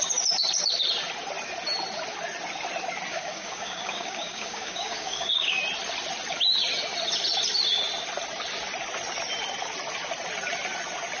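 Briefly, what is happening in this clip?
Wild birds chirping in short, scattered calls and quick sweeping notes, some a few at a time, over a steady high insect drone.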